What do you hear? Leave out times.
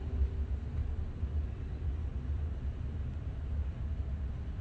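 Cabin sound of a VDL Citea SLF 120 Electric city bus on the move: a steady low rumble of the ride and tyres on the road.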